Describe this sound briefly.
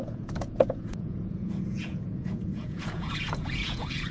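Steady low wind and water noise around a small open boat.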